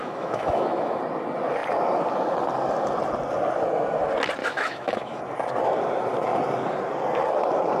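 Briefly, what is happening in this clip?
Skateboard wheels rolling over rough old tennis-court ground in a steady rumble.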